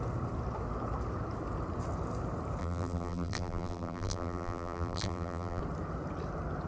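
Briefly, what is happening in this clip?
Steady seaside wind and water noise with a faint low engine hum, such as a distant boat or traffic, in the background.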